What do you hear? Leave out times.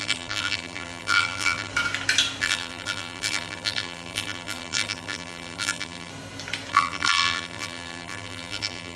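Metal spoon scraping and tapping inside a steel mixer-grinder jar, emptying out ground spinach and green-chilli paste, in a run of small clicks and scrapes.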